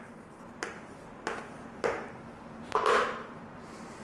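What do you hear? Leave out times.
Chalk tapping on a chalkboard as a sentence is written: sharp, short taps at uneven intervals.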